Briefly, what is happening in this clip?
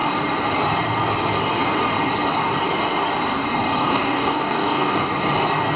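Lithographic limestone being ground wet with grit.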